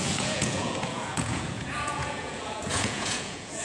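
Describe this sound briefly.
Basketballs bouncing on a hardwood gym floor.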